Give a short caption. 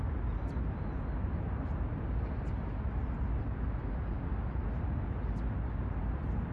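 Steady outdoor background noise, a low even rumble, with faint short high chirps of small birds scattered through it.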